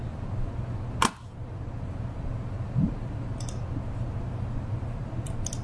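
A handful of sharp, isolated computer-mouse clicks, the loudest about a second in, over a faint steady low hum.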